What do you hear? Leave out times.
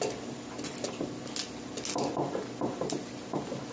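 Hands handling a plastic electrical box and a wired outlet on a plywood workbench.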